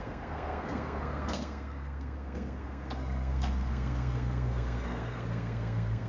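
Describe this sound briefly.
Small forklift running, a steady low hum of its drive and hydraulics that gets louder as it reverses and lowers the container, with a few changes in level.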